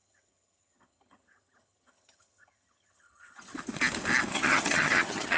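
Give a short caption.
Domestic ducks quacking loudly and in a frantic jumble, with wing flapping, as one is chased and grabbed.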